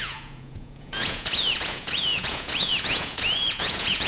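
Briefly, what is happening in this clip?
A dog chewing a squeaky Kong ball, the squeaker sounding in rapid, high-pitched squeals one after another.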